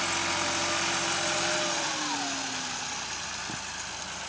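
Massey Ferguson 260 tractor's three-cylinder diesel engine working hard, pulling a heavily loaded sugarcane trolley. The engine note holds steady, then drops in pitch about two seconds in as the engine lugs down under the load.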